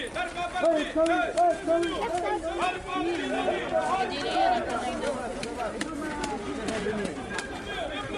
Souk de Bou Selsla, La Marsa, Tunisie - Balade entre les stands
Walk along the market